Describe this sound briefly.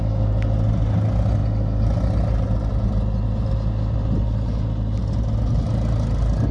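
Diesel engines of a Mahindra 275 DI tractor and a JCB 3DX backhoe loader running together.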